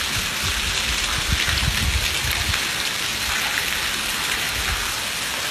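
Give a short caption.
Heavy rain falling steadily, a dense even hiss, with water from a roof drainpipe spilling onto the ground and low rumbles now and then.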